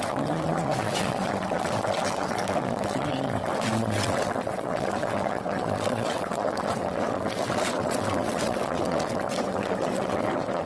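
Pot of vegetable and meat broth boiling on the stove, a steady crackling bubble.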